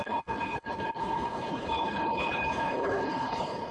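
A Blackpool tram on the street track, with a steady high ringing tone in several pitches lasting about four seconds. The upper pitches drop out briefly partway through.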